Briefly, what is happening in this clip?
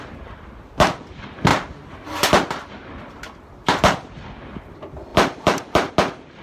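Gunshots on a shooting range.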